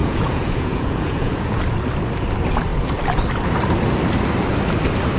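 Wind buffeting the microphone over the steady rush of fast-flowing river water.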